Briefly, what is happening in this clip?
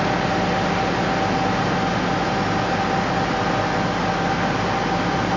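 Crane's engine running steadily at constant speed, a steady drone with a high whine over it, while a chiller hangs from its lifting straps.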